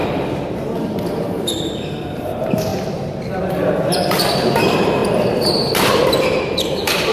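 Echoing chatter of voices in a large sports hall, with short high squeaks of sports shoes on the wooden court floor and a few sharp knocks.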